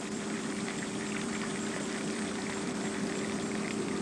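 A motor running steadily with an even hum, over a constant wash of noise.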